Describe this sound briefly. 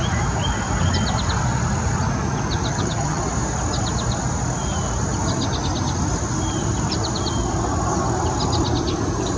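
Summer marsh ambience.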